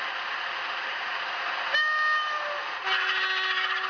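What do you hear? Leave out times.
Sound decoder of an N gauge Graham Farish Class 47 model playing a diesel locomotive's engine sound through its tiny speaker.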